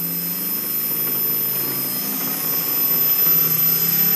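Brushless model-aircraft motor spinning a quadcopter propeller at low throttle: a steady motor whine and propeller hum whose pitch shifts a few times and rises slightly as the throttle is turned up, already near the point of making lift.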